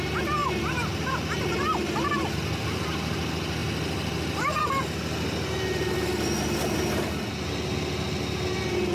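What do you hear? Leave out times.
A heavy-equipment diesel engine running steadily, its pitch shifting a little now and then.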